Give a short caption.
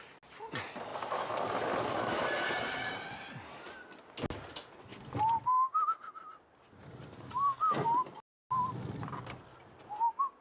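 A person whistling a loose string of short notes, each sliding upward, with knocks in between.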